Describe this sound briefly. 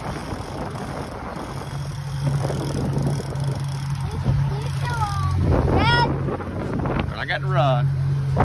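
Motorboat engine running steadily underway, a low hum under wind buffeting the microphone and water rushing past the hull. A voice calls out briefly a few times.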